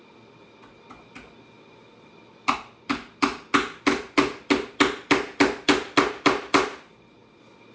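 Saddle maker's hammer striking the seat strainer on a saddle tree: a couple of light taps, then a quick run of about fourteen sharp blows, roughly three a second, driving tacks to fasten the strainer down.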